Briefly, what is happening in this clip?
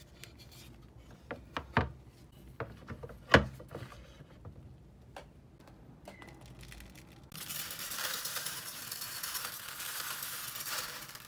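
Clicks and knocks of a cordless drill's plastic and metal parts being handled and pulled apart.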